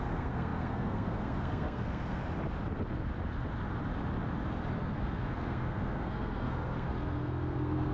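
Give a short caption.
Keeway Superlight 125 cruiser motorcycle's engine running at road speed, with a steady rush of wind noise on the microphone.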